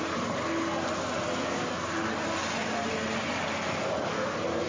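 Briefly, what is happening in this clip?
Water from a salon shampoo-bowl sprayer running onto hair and into the basin, a steady hiss, with faint voices in the background.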